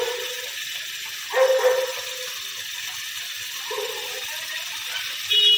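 Tap water pouring steadily into an earthen clay pot, a continuous splashing hiss. Four short pitched calls, about a second or more apart, stand out over the water; the last, near the end, has a high ring to it.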